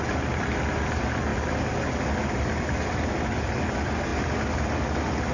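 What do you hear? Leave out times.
Steady, unbroken drone of a river boat's diesel engine running underway.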